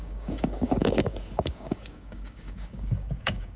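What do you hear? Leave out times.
Scattered clicks and knocks, with some rustling, from handling and movement inside a van's cab.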